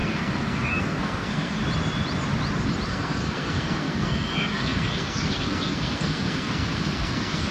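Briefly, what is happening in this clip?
Outdoor mountain ambience: a steady rush of wind on the microphone.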